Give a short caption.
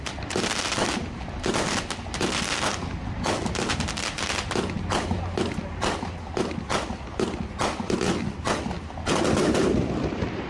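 A 200-gram consumer fireworks cake firing.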